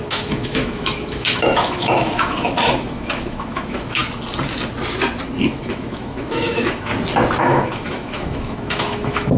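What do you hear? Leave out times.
Metal fork and knife clinking and scraping against a plate in irregular sharp clicks, a few louder ones among them, as food is cut and picked up.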